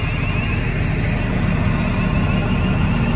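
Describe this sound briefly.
Steady low rumble of diesel construction machinery running on a building site.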